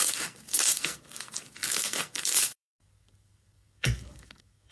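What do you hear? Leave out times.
Scissors cutting through a foam sponge with irregular crunching, crackling snips.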